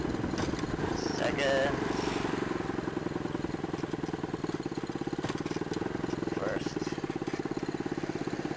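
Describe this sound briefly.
Small single-cylinder four-stroke engine of a 48 cc semi-automatic mini chopper running under the rider.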